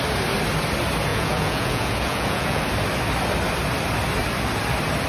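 Steady, loud rush of pumped water pouring up the sheet-wave surf simulator's padded slope, like a constant torrent.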